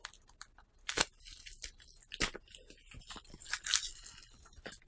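Clear plastic wrapping being pulled and torn open by hand: crinkling with a few sharp crackles, the loudest about four seconds in.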